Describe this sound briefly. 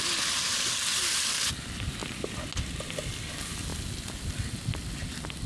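Beef ribs sizzling in hot fat in a pot, in spells of hissing.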